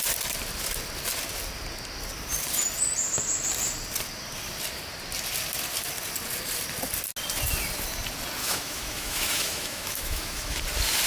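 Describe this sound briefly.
Irregular rustling with scattered light clicks and taps.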